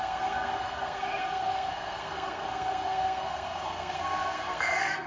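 Outdoor tornado warning siren sounding a steady tone. A brief high-pitched sound comes about five seconds in.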